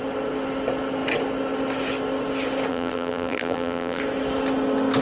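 Steady hum from the running IBM 5155 portable PC, with a few faint clicks and ticks as the external 5.25-inch floppy drive sitting on top of it is handled.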